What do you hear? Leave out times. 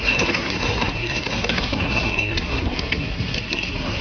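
Mountain bike descending a dirt forest trail: tyres rolling over dirt and leaves and the bike rattling over bumps, with rushing wind noise on the helmet camera.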